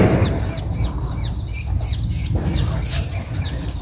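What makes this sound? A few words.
bird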